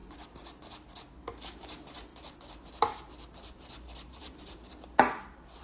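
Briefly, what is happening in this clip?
Hand nail file rasping back and forth across a fingernail coated in acrylic gel, in quick repeated strokes that come in runs with short pauses, as the nail's free edge and sides are filed to shape.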